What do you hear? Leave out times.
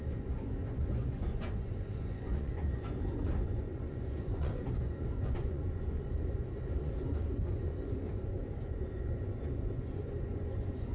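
Amtrak passenger train rolling along the track, heard from inside the coach: a steady low rumble of wheels on rails with scattered clicks and knocks.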